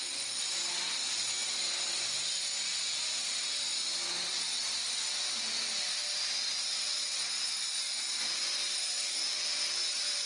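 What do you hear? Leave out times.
A machine's steady high-pitched whine over a continuous hiss.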